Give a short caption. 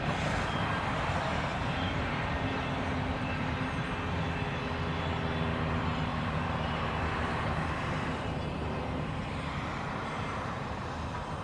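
Long train of empty double-stack container well cars rolling past.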